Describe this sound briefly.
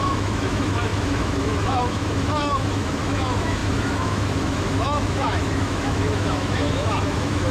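Busy outdoor pool ambience: scattered chatter of many voices over a steady low hum and a noise haze.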